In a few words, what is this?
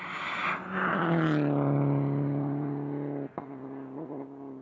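rally car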